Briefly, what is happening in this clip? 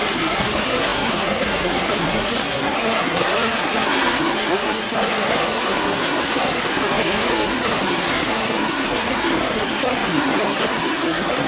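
Surf breaking and washing steadily in a rough inlet, with wind buffeting the microphone.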